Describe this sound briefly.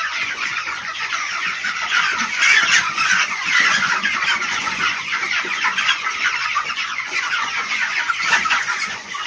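A crowded flock of young broiler chicks, about two weeks old, chirping and peeping all at once in a dense, continuous chorus.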